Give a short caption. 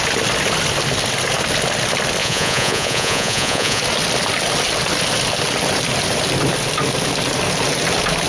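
Nickel-size hail pelting down hard: a loud, steady, dense clatter of countless stones striking the ground and hard surfaces.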